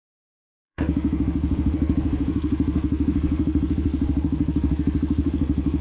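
After about a second of silence, a Suzuki DR-Z motorcycle's single-cylinder four-stroke engine runs at steady revs with an even, rapid pulsing.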